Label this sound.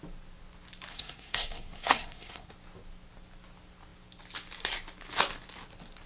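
card pack wrapper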